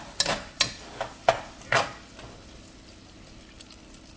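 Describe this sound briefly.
Kitchen handling noises.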